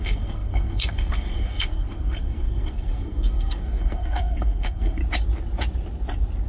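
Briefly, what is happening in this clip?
Close-up chewing and small mouth clicks of a person eating rice and potatoes, with occasional light clicks of a wooden spoon on a stainless steel lunch tin, over a steady low hum.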